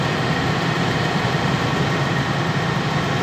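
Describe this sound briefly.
Steady engine and road noise of a vehicle driving at speed on a highway.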